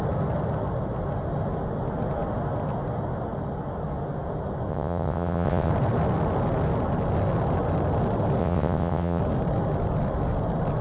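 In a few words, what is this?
rumble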